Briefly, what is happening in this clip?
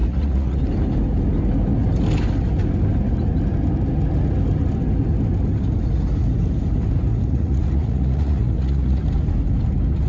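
Airbus A320 cabin noise on a night descent: the steady low rush of the engines and airflow.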